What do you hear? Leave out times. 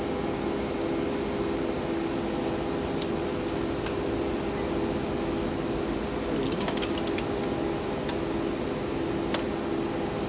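A steady machine drone with a constant high whine, unchanging throughout, with a few faint ticks now and then.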